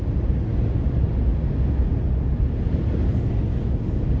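Steady low rumble of a car in motion, heard from inside the cabin: road and tyre noise.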